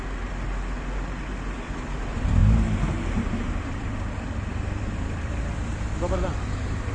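City street traffic noise with a steady low engine rumble, swelling briefly louder about two and a half seconds in; brief voices near the end.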